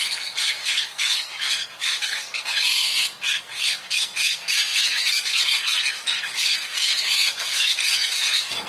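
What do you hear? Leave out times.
A flock of monk parakeets (Quaker parakeets) keeps up a dense, nonstop chatter of harsh squawks, the colony's ordinary non-alarm calling.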